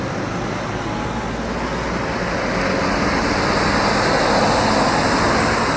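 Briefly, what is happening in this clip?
German two-tone emergency-vehicle siren (Martinshorn) on fire brigade vehicles, alternating between two pitches.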